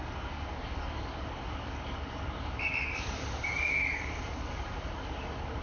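A railway dispatcher's whistle sounds twice, a short high blast and then a slightly lower, longer one, signalling the train ready to depart. Under it the Class 150 diesel multiple unit idles with a steady low hum, and a high hiss starts with the first blast.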